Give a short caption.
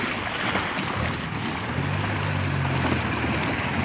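Fast-flowing floodwater rushing, with wind buffeting the microphone.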